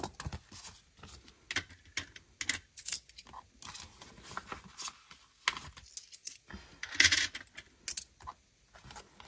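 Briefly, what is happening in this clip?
Clear plastic sleeves and zip pockets of a cash binder rustling and crinkling as they are handled, with scattered clicks, a few sharp knocks and coins clinking as money is put away.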